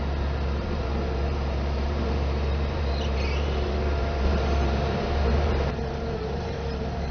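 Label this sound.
tractor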